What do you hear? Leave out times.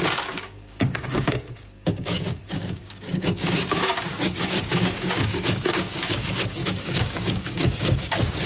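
Thick freezer frost being scraped off with a scraper: rapid scraping strokes in long runs, broken by brief pauses.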